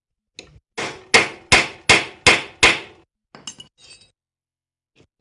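A hammer strikes a metal driver bit held in a stripped Phillips bolt head six times in quick succession, sharp ringing metal-on-metal blows about a third of a second apart, driving the bit in so it bites the damaged head. A few light metallic clinks follow.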